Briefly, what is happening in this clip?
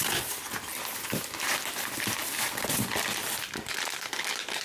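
A paper-wrapped cardboard parcel being torn open by hand: irregular crinkling and tearing of paper and cardboard.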